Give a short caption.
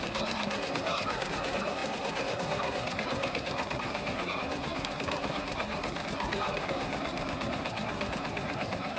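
Single-cylinder hot-bulb two-stroke tractor engine running with a steady, even beat.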